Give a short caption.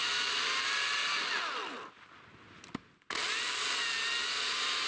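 Greenworks cordless electric chainsaw cutting through a dry, half-rotten pine deadfall log at full speed, its motor whine wavering under load.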